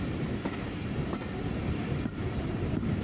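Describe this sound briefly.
Steady rumble and clatter of coach wheels on the rails, heard from a carriage window of a train hauled by a GWR 5700 Class pannier tank steam locomotive.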